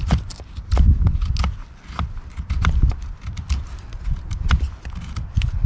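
Fixed-blade knife shaving thin curls down a stick of split softwood kindling braced on a wooden block, making a feather stick for fire-lighting. Short, sharp scraping cracks come irregularly, about three a second.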